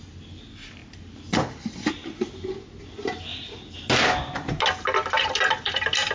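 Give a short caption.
Kitchen utensil clatter.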